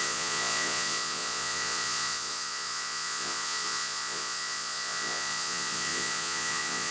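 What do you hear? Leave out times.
NSW 59 class 2-8-2 steam locomotive 5917 venting steam in a steady, loud hiss with a thin high tone held through it, and a few faint clicks.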